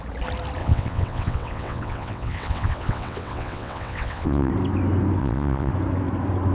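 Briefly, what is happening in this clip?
A shallow river rapid flowing steadily, a rushing, trickling water sound.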